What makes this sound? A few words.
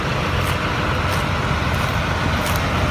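diesel engine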